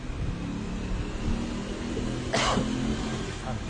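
Car engine running at low revs in the street, a steady low hum, with one brief sharp sound, the loudest thing, about two and a half seconds in.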